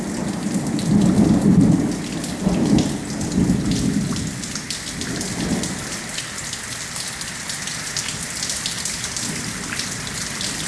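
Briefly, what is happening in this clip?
Steady rain hissing, with fine pattering drops throughout.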